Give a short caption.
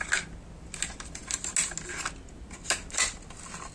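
Plastic lollipop wrapper being crinkled, twisted and peeled off a round lollipop.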